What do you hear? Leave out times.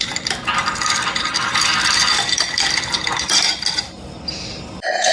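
A metal straw stirs ice in a glass mason jar of iced coffee, with scattered clinks of ice and metal against the glass.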